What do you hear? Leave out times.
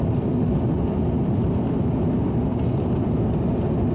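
Jet airliner cabin noise on the descent to landing: a steady, even roar of engines and airflow heard from a seat by the wing, with a steady hum running under it.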